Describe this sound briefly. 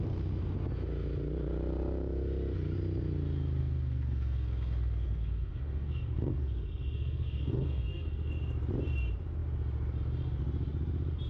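Motorcycle engine running while riding in traffic, its pitch climbing and dropping again several times as the rider works the throttle and gears.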